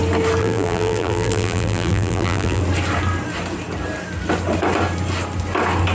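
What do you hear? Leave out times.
A flat spatula stirring and scraping crushed almonds frying in ghee in a nonstick pan, with a low sizzle.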